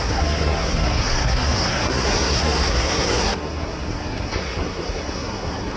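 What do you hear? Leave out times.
Rushing creek water, a steady hiss, with a low rumble on the microphone underneath.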